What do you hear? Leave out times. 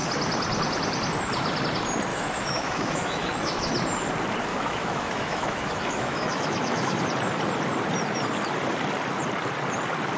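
Steady flowing water, an even rushing wash with no pauses.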